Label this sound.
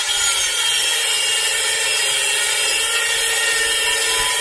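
angle grinder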